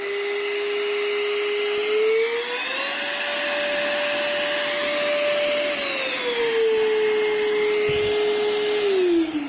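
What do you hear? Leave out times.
TOPPIN cordless handheld vacuum's motor starting up and running with a steady whine.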